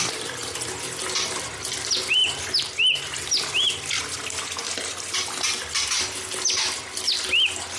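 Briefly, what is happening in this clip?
Several songbirds chirping and whistling in short, quick notes, many sweeping down in pitch, one after another throughout. Under them runs the steady hiss of flowing water.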